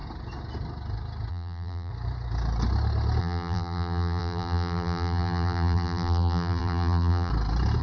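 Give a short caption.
Ford farm tractor's diesel engine working under load as its front dozer blade pushes soil, the engine note rising and falling.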